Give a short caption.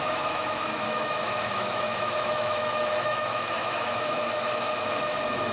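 Maxis automatic carpet washing machine running: its motor-driven scrubbing discs and conveyor make a steady whine over a constant hiss, unchanging throughout.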